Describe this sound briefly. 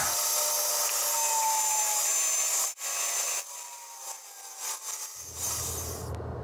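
Benchtop mini mill drilling a hole through a metal clamp bar with a twist drill.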